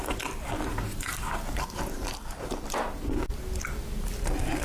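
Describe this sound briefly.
Close-miked biting and crunching of shaved ice, a rapid run of crisp cracks and crackles. Gloved hands squeeze and scrape the packed ice in the bowl between bites.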